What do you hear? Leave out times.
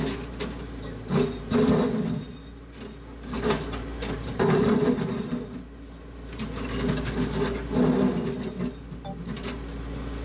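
Caterpillar excavator's diesel engine running steadily.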